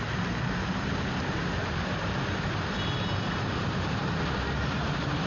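Steady outdoor city ambience: an even rushing noise, with a faint chirp about three seconds in.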